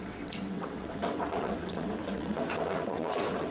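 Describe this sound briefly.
Eating sounds: metal spoons clinking and scraping in soup bowls, with quiet sipping and chewing between, over a faint steady hum.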